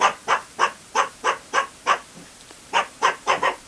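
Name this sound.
dog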